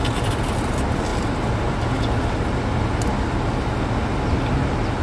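Steady low hum of a car's engine and air conditioning heard inside the cabin, with a few faint crunches as someone chews a bite of panko-crusted corn dog.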